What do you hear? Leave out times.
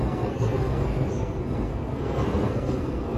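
Beijing Subway Line 2 train running through its tunnel, heard from inside the car: a loud, steady rumble of the moving train.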